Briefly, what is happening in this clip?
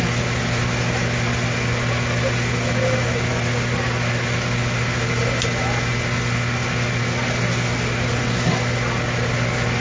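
A steady low machine hum at an even level.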